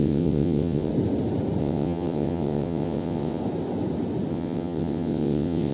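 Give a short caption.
Stormy Black Sea surf.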